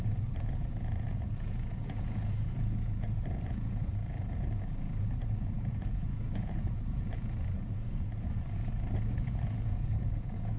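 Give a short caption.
Outboard motor running steadily, a constant low hum, with wind and water rushing past an inflatable boat underway.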